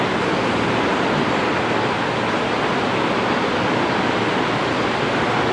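Steady hiss of background noise, even and unchanging, with no distinct events.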